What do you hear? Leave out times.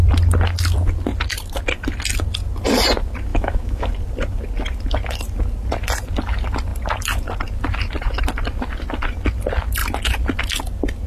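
A person biting and chewing century eggs (preserved duck eggs) close to a lapel microphone, with many short sharp mouth clicks and smacks.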